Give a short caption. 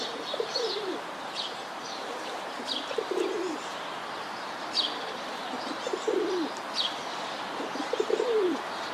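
Feral rock pigeons cooing again and again in low calls, many of them falling in pitch, over steady high chirping of small birds.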